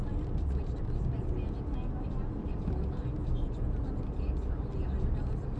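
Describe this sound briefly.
Steady road and engine noise of a car driving at speed, heard from inside the cabin.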